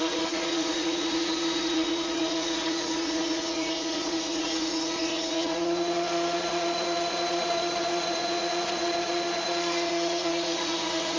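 Benchtop thickness planer running with a steady, loud motor whine while boards for a beech front frame are fed through; its pitch dips slightly just after the start and again near the end, as the cutter block takes a board.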